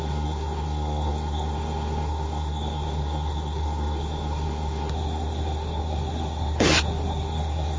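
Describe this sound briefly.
Piper PA-28's piston engine droning steadily in cruise, heard inside the cabin.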